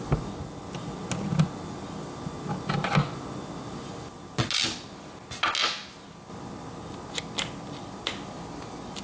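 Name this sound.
power drill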